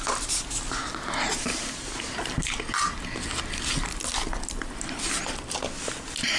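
A person eating close to the microphone: irregular biting and chewing clicks throughout.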